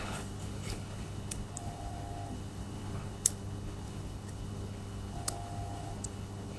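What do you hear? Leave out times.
Small clicks and taps of fine tweezers and tiny metal parts as an N gauge locomotive chassis is put back together by hand.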